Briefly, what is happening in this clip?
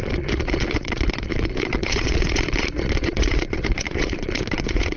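Moped engine running while the bike rides a bumpy dirt track, with constant clatter from the rough ground.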